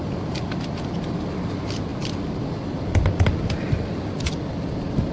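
Light metallic clicks and taps of hand tools, a screwdriver and a socket wrench, working on an air-cooled VW rocker arm assembly, with a short cluster of louder clicks a little past halfway and another click about a second later, over a steady low hum.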